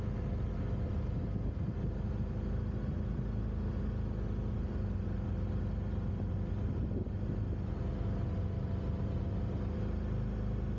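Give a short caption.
Quad bike (ATV) engine running steadily while under way.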